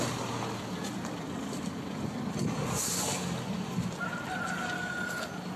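A faint animal call held steady at one pitch for about a second, some four seconds in, over a steady outdoor background. A sharp knock comes just before it, about two and a half seconds in, followed by a brief hiss.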